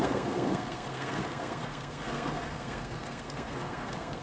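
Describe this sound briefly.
Rain falling on a car, heard from inside the cabin during a slow drive through a flooded road, over a steady low hum.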